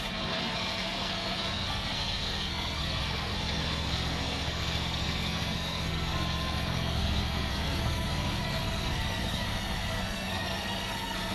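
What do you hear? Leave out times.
Band sawmill running, its blade cutting a joar (Siamese cassia) log as it is fed through, over the steady drone of the mill's motor.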